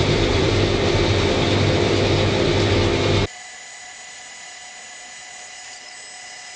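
CNC machining centre boring out a cylinder of an aluminium Subaru EJ22 engine block to take a new sleeve, coolant spraying: a loud, steady run of cutting and spray noise over a low hum. About three seconds in it drops abruptly to a much quieter, steady high whine.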